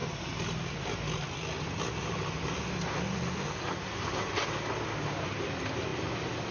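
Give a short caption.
Engine of a tube-frame 4x4 trial prototype running steadily under load as it climbs a rock slab, with scattered sharp clicks over the low engine note.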